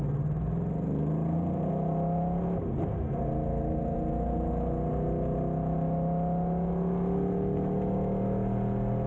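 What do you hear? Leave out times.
2010 Yamaha YZF-R1's crossplane inline-four engine, breathing through a Yoshimura slip-on muffler, on the move under throttle.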